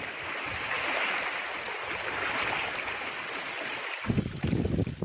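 Shallow seawater washing over shore rocks, a steady hiss; about three quarters of the way through it switches abruptly to wind rumbling on the microphone.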